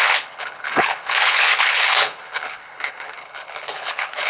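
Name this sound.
Rubik's cube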